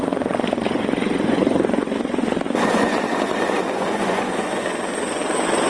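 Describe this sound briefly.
Helicopter running, a steady dense rotor and engine noise as it sets down on a ship's helideck.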